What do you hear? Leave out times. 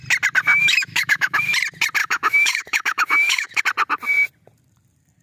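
Grey francolin calling: a few single high notes.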